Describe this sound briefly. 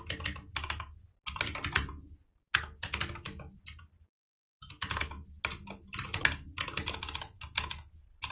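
Computer keyboard typing: quick runs of keystrokes in bursts, broken by short pauses.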